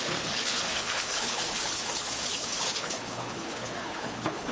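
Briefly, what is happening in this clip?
Water sprayed from a hose spray nozzle onto seafood pieces in a plastic basket.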